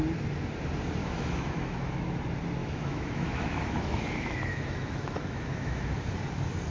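City street traffic: cars and a motor scooter passing, a steady low rumble. A faint high whine drifts slightly downward about three and a half seconds in.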